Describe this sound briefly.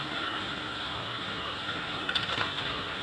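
Several motorcycle engines idling together, a steady mixed drone.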